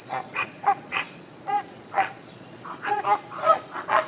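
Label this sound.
flamingo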